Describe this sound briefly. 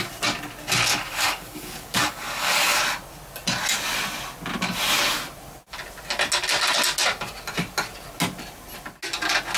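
Handling noises of an aluminium-extrusion fence and its wooden parts on a wooden drill press table: rubbing and sliding, with scattered clicks and knocks of the metal fittings. It comes in short, separate stretches that start and stop suddenly.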